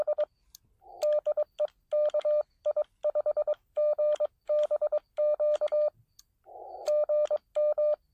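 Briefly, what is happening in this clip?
Morse code sidetone from a Xiegu X6100 transceiver: a steady mid-pitched beep keyed on and off in dots and dashes as the operator sends with his key. Between runs of sending.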